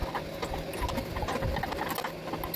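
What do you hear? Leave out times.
Irregular light metallic clinks and taps from steel and hand tools being handled: pliers, copper wire and a steel barrel hinge against a thin square steel tube.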